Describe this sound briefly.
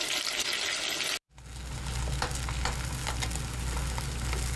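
Food frying in hot oil: a steady sizzle, broken by three short dropouts where one recording cuts to the next.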